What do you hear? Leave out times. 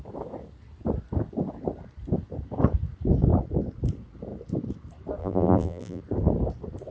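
Irregular bursts of low, rumbling buffeting and knocking on a handheld phone's microphone, the kind made by wind and by handling while the phone is carried along.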